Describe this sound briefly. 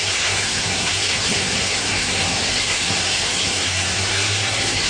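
Marinated lamb chops sizzling steadily in a non-stick frying pan over a gas flame, with a few small pops and a low hum underneath.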